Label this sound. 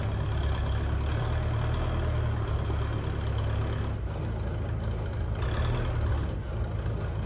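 backhoe engine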